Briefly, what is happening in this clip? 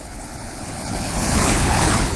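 An electric passenger train passes under the bridge.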